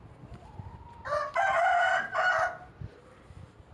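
A rooster crowing once, loud, beginning about a second in and lasting about a second and a half.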